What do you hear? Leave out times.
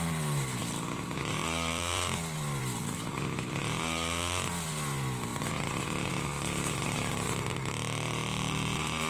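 49cc side-mounted brush cutter engine running and cutting tall dry grass.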